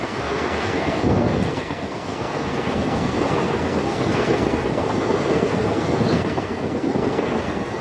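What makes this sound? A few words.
train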